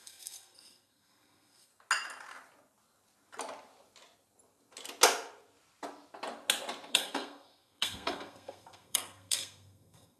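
Split moong dal grains pattering faintly into a nonstick pan at the start, then irregular sharp clicks and clatters of kitchenware, a dozen or so, most of them between five and ten seconds in.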